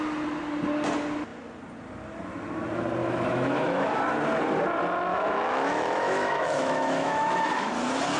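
A Ferrari 458 Spider's V8 is heard briefly as the car pulls away. About one and a half seconds in, a Dodge Charger SRT Hellcat's supercharged V8 takes over, revving as the car drives past, its pitch rising and falling repeatedly and loudest in the second half.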